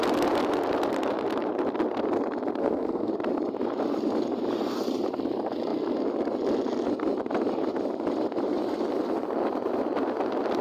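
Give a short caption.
Steady loud rush of wind and road noise on the microphone of a motorcycle riding at speed, with no clear engine note standing out.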